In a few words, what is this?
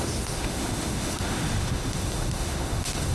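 campfire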